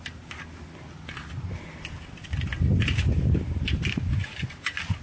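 Crunching and clicking of icy crusted snow as a dog chases and pushes its egg toy across it, with many sharp crackles. A loud low rumble comes in about two and a half seconds in and fades out nearly two seconds later.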